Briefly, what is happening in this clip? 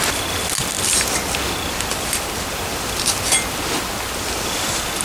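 Knife blade cutting through a small-game carcass's skin and small bones as a red squirrel is butchered: a scatter of faint clicks and snips.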